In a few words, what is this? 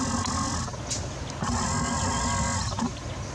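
small motor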